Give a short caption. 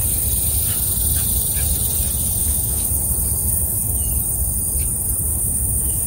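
Outdoor pondside ambience: a steady low rumble with a steady high-pitched insect drone over it and a few faint chirps.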